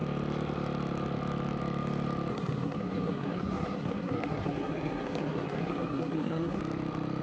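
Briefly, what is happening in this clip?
Single-cylinder four-stroke off-road engine running steadily at low revs while the machine creeps along a rocky trail.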